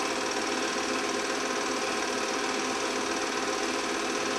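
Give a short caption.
8 mm film projector running: a steady mechanical whir and chatter from the film being pulled through the gate.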